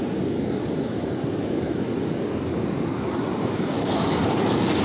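Sea surf rushing on the beach, growing louder as a wave washes in over the last couple of seconds. Near the end a person gives one drawn-out exclamation that rises and then falls in pitch.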